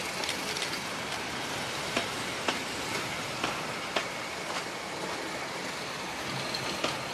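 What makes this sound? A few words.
diesel locomotive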